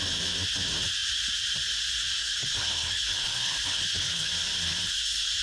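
Steady high-pitched drone of insects, unbroken throughout, with a faint low hum underneath.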